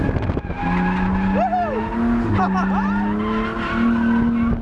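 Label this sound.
drift car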